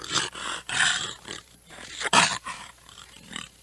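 Snow leopard giving a run of short, rough calls, four or so, the loudest about halfway through.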